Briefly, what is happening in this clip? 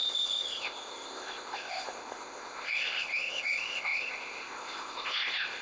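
Tropical forest birds calling.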